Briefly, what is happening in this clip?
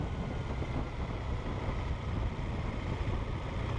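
Motorcycle engine running under way on the road, mixed with wind and road noise, its note rising and falling slowly as the speed changes.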